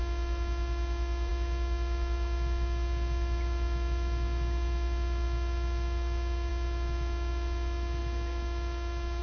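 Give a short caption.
A steady electrical hum with a constant tone over it, unchanging throughout, typical of noise in a live sound or recording feed.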